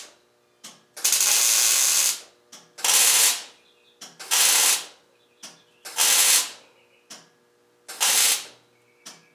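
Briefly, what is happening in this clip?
Electric arc welder laying a series of short stitch welds on steel brackets.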